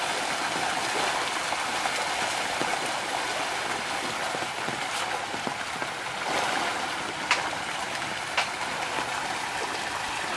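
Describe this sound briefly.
A dense shoal of pangasius catfish splashing and churning the pond surface in a feeding frenzy, a steady rushing of water.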